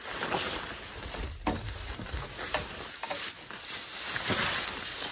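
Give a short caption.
Rustling and crinkling of a flysheet tarp being handled and spread out, with scattered small knocks and clicks.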